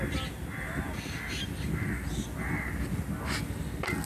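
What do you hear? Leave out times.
Crows cawing again and again over a low steady rumble.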